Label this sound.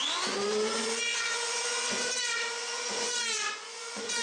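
power planer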